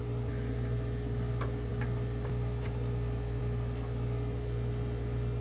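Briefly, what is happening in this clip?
Vacuum pump running steadily as it pulls a deep vacuum on the air-conditioning refrigerant circuit, a continuous drone with a steady hum.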